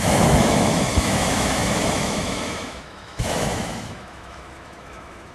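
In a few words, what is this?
balloon burner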